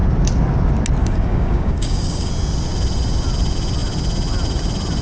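Harbour ambience: a low steady rumble, with a sharp tick about a second in and a high, even buzz that sets in abruptly about two seconds in.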